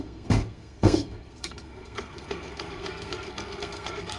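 Two heavy knocks from an Aneeta pico sewing machine being handled, then its freshly oiled mechanism running with a rapid, even ticking and a steady whine.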